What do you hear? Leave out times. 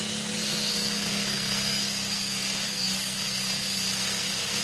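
Case IH limited pro stock pulling tractor's turbocharged diesel engine running at full throttle while hauling the sled.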